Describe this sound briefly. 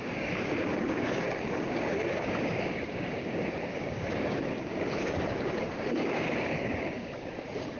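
Sea surf washing on the shore, a steady rush.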